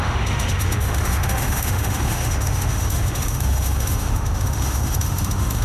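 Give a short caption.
Steady low outdoor rumble with faint light rattling over it.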